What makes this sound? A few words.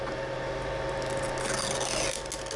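plastic bag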